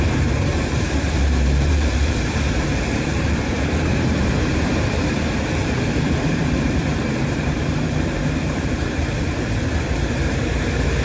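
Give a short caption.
Heavy rain falling on a paved street, a steady even hiss.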